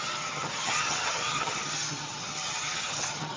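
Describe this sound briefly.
Small toy RC car's electric drive motors and plastic gearing running with a steady whir as it drives along a carpet.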